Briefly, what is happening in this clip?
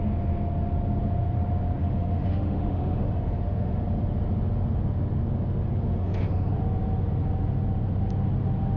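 Steady low drone of a city bus's engine and tyres, heard from inside the cabin while it drives through a road tunnel. A faint whine comes and goes over it, with a few light rattles scattered through.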